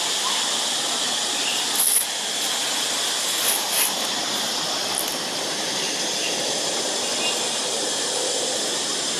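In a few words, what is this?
insects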